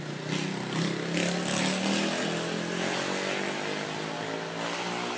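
A motorbike's engine running as it passes close by on a paved street, loudest about a half to one and a half seconds in, then fading slowly.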